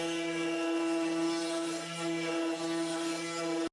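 Electric wood router running at a steady pitch, a loud even whine, while routing the faces of a wooden guitar neck blank flat. It cuts off abruptly just before the end.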